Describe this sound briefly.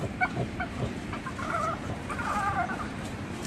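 Short, high-pitched animal calls over a steady low background noise.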